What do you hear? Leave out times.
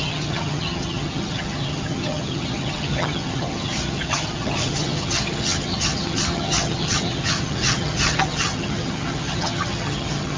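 Water splashing and trickling in an aluminium basin as raw pork is washed by hand.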